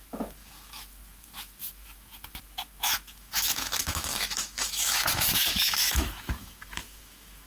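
A picture-book page being turned by hand: a paper rustle and crinkle with small clicks, starting about three and a half seconds in and lasting some three seconds.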